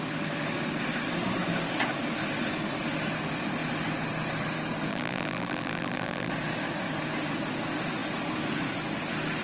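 Diesel engine of a roll-off truck running steadily as its hook-lift hoist pulls a steel dumpster up onto the truck, with a single click about two seconds in.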